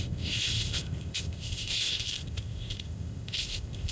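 A light click, then faint, brief rustles and scrapes from a gold chain necklace being handled.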